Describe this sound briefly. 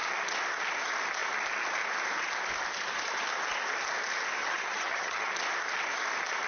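Audience applauding.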